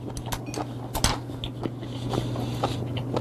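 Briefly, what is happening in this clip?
Close-miked chewing of komochi yariika, spear squid stuffed with herring roe, as many small crisp crunches and clicks.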